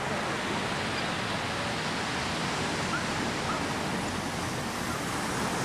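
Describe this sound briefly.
Ocean surf washing onto a beach: a steady rushing noise that swells and eases slightly without stopping.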